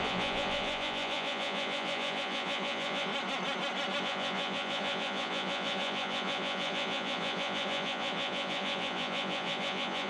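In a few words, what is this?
diesel engine starter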